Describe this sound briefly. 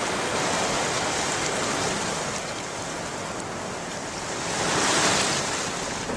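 Sea waves washing in over a shingle groyne and pebble shore.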